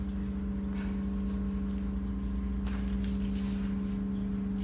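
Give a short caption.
A steady low hum, with a few short rustling noises over it.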